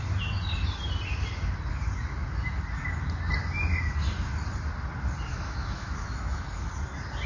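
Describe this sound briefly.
Small birds singing in short chirping phrases, in clusters with gaps between, over a steady low background hum.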